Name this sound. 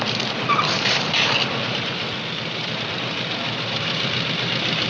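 motorcycle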